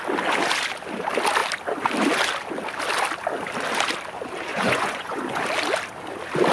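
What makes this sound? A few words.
wading footsteps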